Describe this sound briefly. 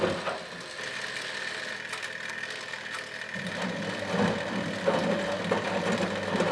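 1964 Miele Automatic 416 washing machine tumbling a wet load of whites.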